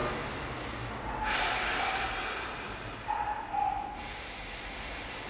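A man on a massage table breathing heavily: a long, rushing breath starts about a second in and lasts about three seconds, with a short hum in it. His breath rate is increasing quite rapidly.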